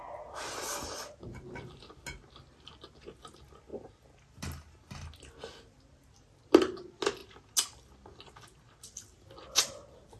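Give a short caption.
Hand-eating sounds: fingers mixing and scooping rice against a steel plate, giving scattered small clicks and taps.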